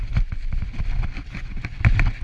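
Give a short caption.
Mountain bike rolling downhill over rough, snow-covered ground: a steady low rumble with frequent knocks and rattles as it hits bumps.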